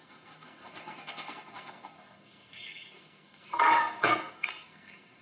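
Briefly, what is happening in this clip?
Stainless steel kitchen utensil clinking against a hard surface.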